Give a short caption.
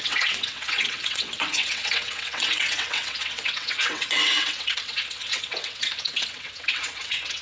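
Peeled hard-boiled eggs shallow-frying in hot oil in a wok: steady sizzling and crackling, with the scrape of a metal spatula turning them now and then.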